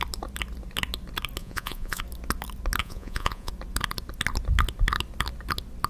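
A fluffy makeup brush swept directly over a handheld digital recorder's microphones, making a dense, close crackle of many small scratchy ticks. There are low muffled bumps near the middle, and the loudest comes near the end as the bristles press over the mic.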